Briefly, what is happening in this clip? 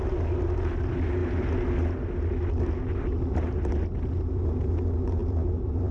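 Steady wind rumble on a bike-mounted action camera's microphone together with road noise from a road bike being ridden.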